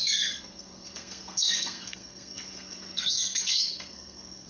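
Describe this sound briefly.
Rosy-faced lovebirds bathing under a running kitchen tap.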